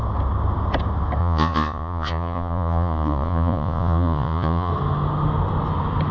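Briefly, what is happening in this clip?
Steady street traffic and riding noise from a moving electric bike, with the low hum of vehicle engines rising and falling as they pass.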